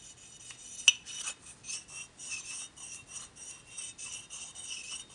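Steel wrist pin scraped and rubbed against an aluminium Harley shovelhead piston by hand: a run of short, quick metal scraping rubs, with a sharp clink at the start and another about half a second in. The rubbing is working off melted glue residue stuck on the parts.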